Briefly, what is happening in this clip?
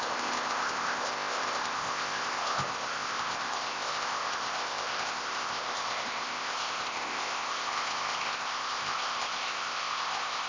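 Model railway train running along its track, heard from a camera riding on the train: a steady rolling noise of wheels on the rails.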